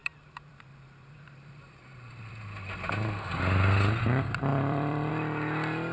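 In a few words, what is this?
rally car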